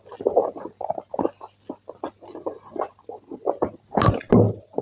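Close-miked eating by hand: fingers squishing and mixing rice with kidney bean curry, and wet chewing and lip smacking in quick, irregular clicks. The loudest burst comes about three and a half seconds in, as a handful of rice goes into the mouth, and a sharp smack follows near the end.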